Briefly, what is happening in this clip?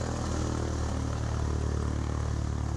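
Light aircraft piston engine running steadily.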